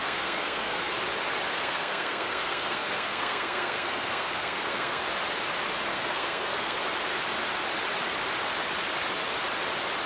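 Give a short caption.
Steady, even hiss that stays the same throughout, with no separate events or tones.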